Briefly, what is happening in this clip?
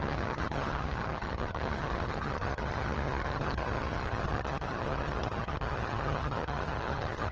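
Water rushing over a river weir and down a rocky channel: a steady rushing hiss. Gusts of wind rumble on the microphone now and then.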